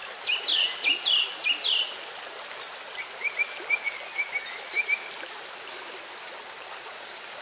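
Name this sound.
bird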